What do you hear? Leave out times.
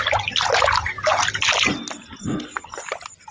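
Shallow water sloshing and splashing.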